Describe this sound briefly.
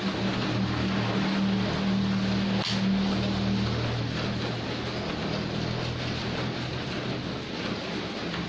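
Steady hiss of rain.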